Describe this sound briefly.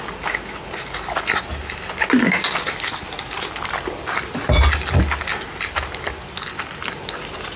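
Close-up eating sounds: chewing and crunching on fried chicken, with scattered small clicks of chopsticks against dishes and a few louder knocks.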